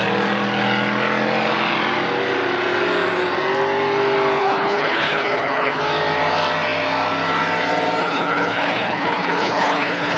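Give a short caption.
Several high-powered racing powerboat engines running hard at once, a steady multi-toned engine drone whose pitches rise and fall a little as the boats run the course.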